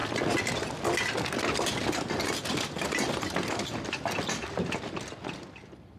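Footsteps of a group of people walking off together, many irregular steps fading away about five and a half seconds in.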